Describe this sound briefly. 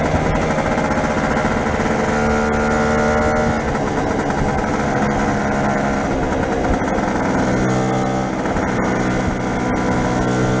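Lambretta SX200 scooter's single-cylinder two-stroke engine under way, its revs rising and falling.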